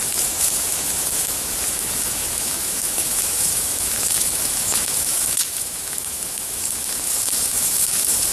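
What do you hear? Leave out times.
Open firewood pyre burning, hissing steadily with scattered crackles and pops.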